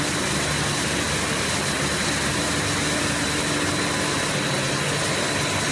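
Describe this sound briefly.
Steady din of a plastic pelletizing production line running: electric motors and gear reducers with a constant high whine over a low hum.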